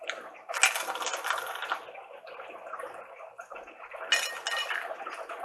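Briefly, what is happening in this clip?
Close-miked chewing of crunchy fried corn-tortilla tacos.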